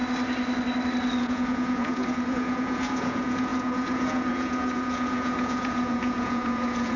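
Steady drone of the ferry's engines and shipboard machinery, a low hum with a fast, even throb, heard from the deck. The hum shifts to a different pitch near the end.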